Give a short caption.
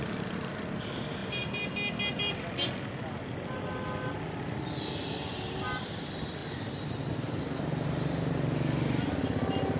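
Busy street traffic at a roundabout: motorcycles and auto-rickshaws running past.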